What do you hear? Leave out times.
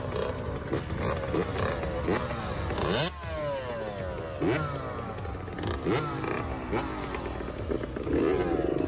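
Small two-stroke dirt bikes, Yamaha YZ65s among them, revving in repeated sharp throttle blips, each a quick rising and falling whine, as the riders pull away; several engines overlap.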